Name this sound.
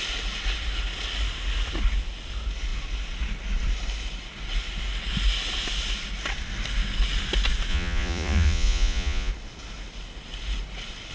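snowboard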